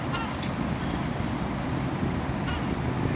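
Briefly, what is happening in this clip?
Steady low rumble of city traffic.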